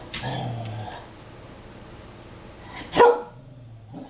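Shetland sheepdog barking: one sharp, loud bark about three seconds in, after a quieter sound just after the start.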